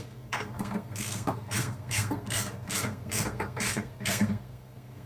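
A ratchet wrench clicking in an even run, about three clicks a second, as the 10 mm bolts of a bearing end cap on a hydraulic pump motor are run in. The clicking stops about a second before the end.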